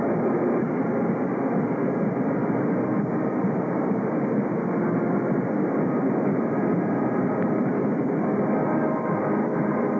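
Marching band playing, heard as a dense, steady and muffled wash of held brass tones and drums through a low-quality recording that has lost its high end.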